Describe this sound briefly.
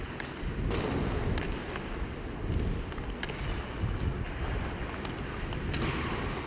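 Hockey skates scraping and carving on the ice, with many short knocks of the stick on the puck, over a steady low rumble.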